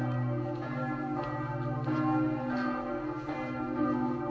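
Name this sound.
bell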